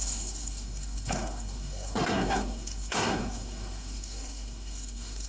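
Cookware handling as a dosa is flipped in a frying pan on a gas burner. Under a low steady hiss there are a few soft handling sounds and one sharp knock of the pan or utensil about three seconds in.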